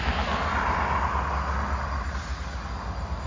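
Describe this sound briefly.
Outdoor urban traffic noise.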